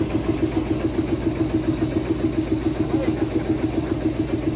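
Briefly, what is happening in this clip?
Landini hot-bulb (testa calda) tractor's single-cylinder two-stroke engine running at a steady slow idle, an even, regular stream of exhaust beats.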